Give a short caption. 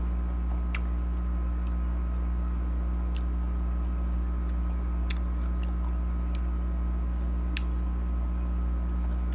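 Air conditioner running with a steady hum.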